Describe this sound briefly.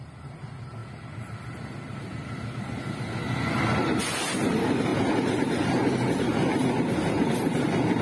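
Container freight train.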